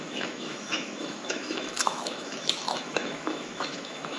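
Close-up chewing of a mouthful of homemade breadcrumbed cutlet: wet, irregular mouth clicks and smacks, a few of them sharper and louder about halfway through.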